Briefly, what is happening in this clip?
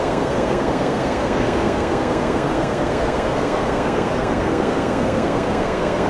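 Wind blowing steadily, a low even rush with no gusts or breaks.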